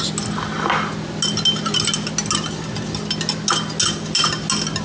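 Metal wire whisk clinking against a glass mixing bowl of beaten eggs: scattered light taps at first, coming quicker near the end.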